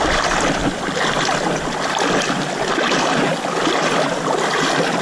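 Shallow creek water running over stones: a steady watery hiss with small scattered splashes.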